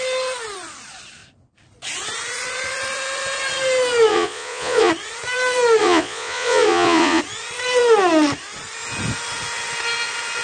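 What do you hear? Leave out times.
Handheld electric rotary tool grinding and carving a coconut shell: its motor whine sags in pitch each time the bit bites into the shell and climbs back as it eases off, over and over.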